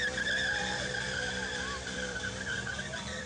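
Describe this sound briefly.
KTM Duke's single-cylinder engine held at high revs, its pitch wavering up and down, as the rear tyre spins and skids on concrete, with a steady hiss of tyre scrub.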